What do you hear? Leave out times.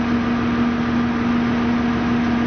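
JR KiHa E130 diesel railcar idling at a station platform: a steady engine hum with held tones.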